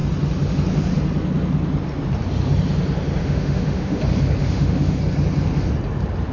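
Fishing boat's engine running with a steady low drone, with wind buffeting the microphone. A faint thin high hiss comes in twice for a couple of seconds each time.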